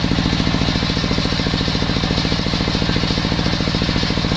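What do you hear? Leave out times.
Homemade belt-driven table circular saw running steadily under engine power, with a low chugging drone.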